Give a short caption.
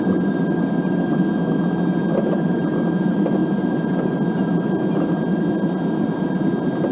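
Cabin noise inside an Airbus A320-family jet airliner taxiing: a steady rumble of the engines at low power and the cabin air, with a few faint steady whining tones above it.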